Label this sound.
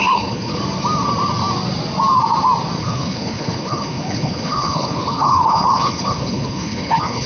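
animal call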